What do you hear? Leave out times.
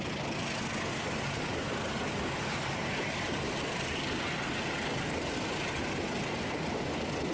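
A diesel-hauled passenger train rolling past close by, with a steady rumble and clatter of coach wheels on the rails. The diesel locomotive works hard pulling away, putting out black exhaust smoke.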